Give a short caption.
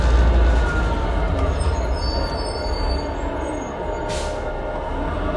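New Flyer C40LF city bus with a Cummins Westport ISL G natural-gas engine, heard from on board, running with a deep rumble and faint wavering whines.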